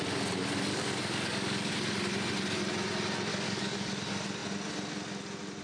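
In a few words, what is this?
riding mower engine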